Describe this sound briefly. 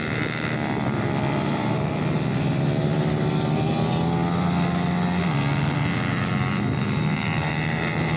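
Several small-displacement motorcycle engines, among them a Malcor Super Racer 155 supermotard, running laps. Their pitch rises and falls over and over as the riders accelerate and back off, with more than one engine heard at once.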